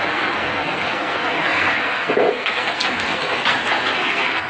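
Beef rendang in coconut milk simmering in an aluminium wok over a wood fire: a steady sizzling, bubbling hiss with a few light clicks and a short squeak a little before halfway.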